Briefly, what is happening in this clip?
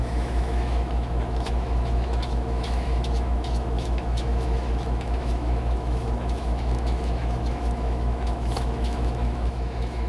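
A steady low machine hum throughout.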